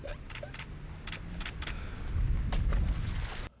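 Wind buffeting an outdoor microphone: a loud, uneven low rumble, strongest about two and a half to three seconds in, with faint voices under it. It cuts off abruptly just before the end.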